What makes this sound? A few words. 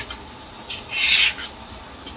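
marker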